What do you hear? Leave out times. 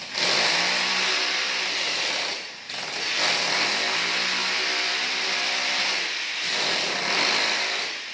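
Corded electric demolition hammer chiseling up floor tiles and the mortar bed beneath, hammering in long runs that stop briefly a few times. Its motor note rises and falls as the chisel is pressed into the floor.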